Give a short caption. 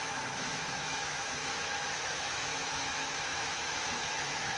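Continuous, steady machine noise from an engine running without change.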